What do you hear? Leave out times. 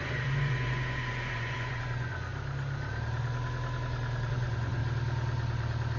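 Subaru WRX STI's EJ20 turbocharged flat-four starting on a freshly fitted lithium-ion battery.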